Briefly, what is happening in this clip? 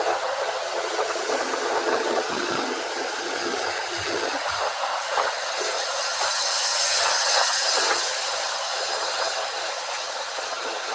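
Ex-Tokyo Metro 6000 series electric commuter train moving along the platform, its running noise of motors and wheels on rail growing steadily louder as it gathers speed.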